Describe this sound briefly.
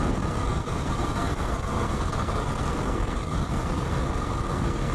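Suzuki GS 150 motorcycle cruising at a steady speed, its single-cylinder four-stroke engine running under a heavy rush of wind over the camera microphone.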